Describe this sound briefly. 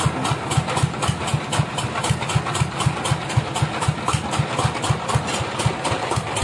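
Sawmill log bandsaw and its engine running with a steady low hum.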